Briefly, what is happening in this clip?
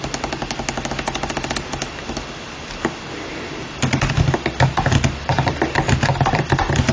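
Typing on a MacBook laptop keyboard: quick runs of key clicks in bursts, with short pauses between them.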